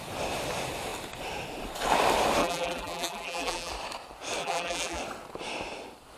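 Skis hissing and scraping through chopped-up powder snow in a few swelling turns, the loudest about one and a half seconds in, easing off as the skier slows to a stop near the end.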